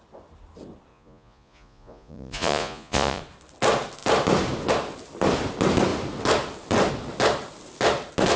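A multi-shot firework cake firing. After a quiet couple of seconds it starts about two seconds in, with a steady string of sharp bangs, about two or three shots a second.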